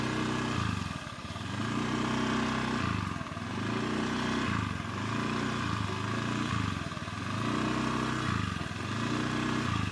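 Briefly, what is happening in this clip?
Small motor scooter engine running.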